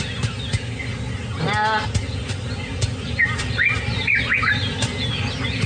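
An impala fawn bleats once, about one and a half seconds in. Birds give several short rising chirps a little later.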